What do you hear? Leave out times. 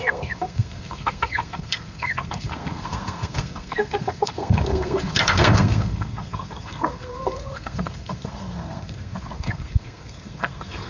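Silkie chickens clucking and cackling.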